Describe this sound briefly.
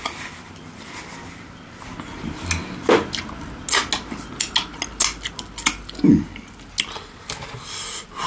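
Close chewing and wet mouth sounds of a man eating fufu with egusi soup by hand.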